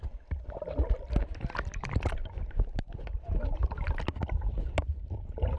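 Pool water churned by swimmers kicking and splashing, heard underwater: muffled sloshing and bubbling with a heavy low rumble and many sharp knocks, louder from about half a second in.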